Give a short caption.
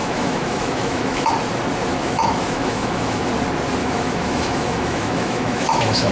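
Steady low hum and rubbing noise of an ultrasound examination.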